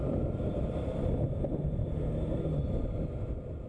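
Bajaj Pulsar NS200's single-cylinder engine running steadily while the motorcycle is ridden, with wind rushing over the microphone.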